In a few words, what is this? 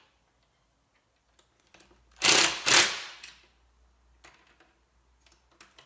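impact driver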